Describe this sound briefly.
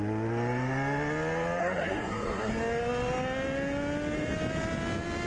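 Yamaha XJ6's inline-four engine with an aftermarket 4-into-1 exhaust under hard acceleration.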